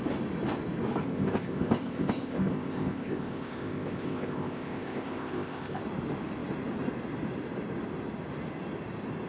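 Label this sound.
freight train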